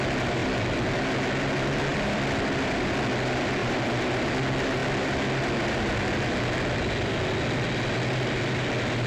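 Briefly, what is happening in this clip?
Steady electric motor hum from a remote-controlled model, picked up by its onboard Mould King 33041 camera, with gusty wind rushing over the small microphone. The hum holds a low pitch with overtones that waver slightly.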